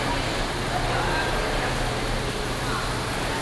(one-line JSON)
{"title": "Taichung Station, Taiwan - In the station hall", "date": "2016-09-06 16:09:00", "description": "In the station hall", "latitude": "24.14", "longitude": "120.69", "altitude": "81", "timezone": "Asia/Taipei"}